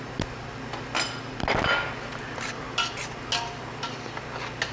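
Metal tongs knocking and clinking against a stainless steel mixing bowl. There is a sharp knock about half a second in, a louder cluster of clanks near the two-second mark, then lighter clinks with a brief metallic ring, over a low steady hum.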